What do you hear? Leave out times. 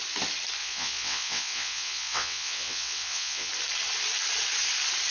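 Goat liver pieces sizzling in a frying pan.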